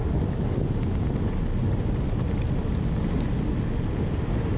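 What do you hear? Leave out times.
Wind buffeting the microphone of a handlebar-mounted camera on a bicycle ride: a loud, steady low rumble.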